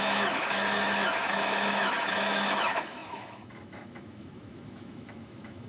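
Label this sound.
engine starter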